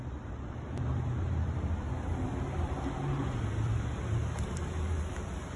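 A steady low rumble that grows louder about a second in and holds.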